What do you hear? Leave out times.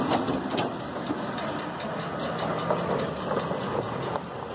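A vehicle on the move: steady engine and road noise.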